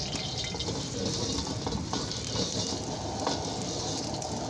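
Steady rushing hiss from a commercial wok stove, its gas burner firing under a hot, oiled wok, with a few light knocks.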